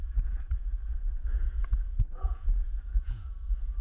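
Low, steady rumble of handling and movement noise on a body-worn camera's microphone, with scattered light knocks and taps and a couple of breaths, and a short "uh" just past halfway.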